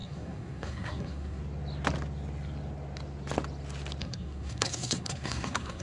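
Scattered light clicks and knocks of hands working at a bee smoker, with a busier run of crackling clicks near the end, over a steady low hum.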